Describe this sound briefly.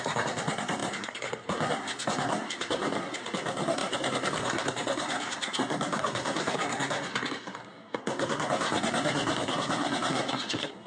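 Machine-gun fire in long, rapid bursts.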